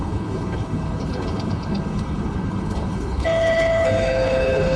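Singapore MRT train running with a steady low rumble inside the carriage, then about three and a half seconds in the onboard two-tone chime: a higher note and then a lower one, both ringing on. The chime introduces the next-station announcement.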